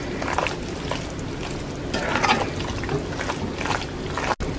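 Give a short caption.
Wooden spoon stirring rigatoni through thick pesto in a metal pot.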